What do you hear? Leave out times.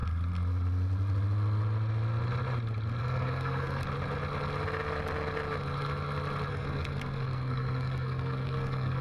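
Dirt bike engine running under varying throttle, its pitch rising and falling as the rider speeds up and eases off.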